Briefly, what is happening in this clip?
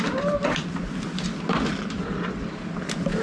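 Kitten mewing.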